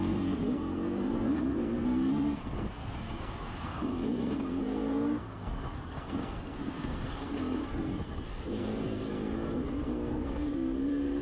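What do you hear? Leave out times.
2024 Husqvarna TE300 two-stroke dirt bike engine revving on and off the throttle while being ridden. Its pitch rises and falls over and over, with a few brief drops as the throttle is closed.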